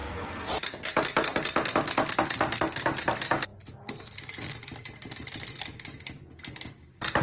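Electromagnetic interference heard through an induction-coil pickup held near electrical equipment: a harsh, rapidly pulsing buzz and crackle of about ten clicks a second. It breaks off abruptly twice, the middle stretch quieter than the other two.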